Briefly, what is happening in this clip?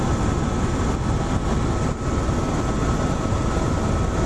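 Helicopter engine and rotor running steadily in flight, a loud constant drone heard from inside the cabin.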